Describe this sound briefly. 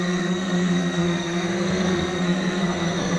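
Quadcopter motors and propellers whining steadily, heard from the craft's onboard camera.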